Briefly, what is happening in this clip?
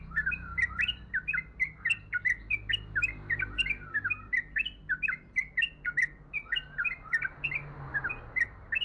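Yellow-vented bulbul (trucukan) singing a long, rapid-fire run of loud chattering notes.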